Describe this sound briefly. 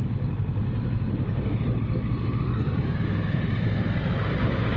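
Kawasaki Versys 650's parallel-twin engine running steadily while riding, a continuous low drone mixed with road and wind noise.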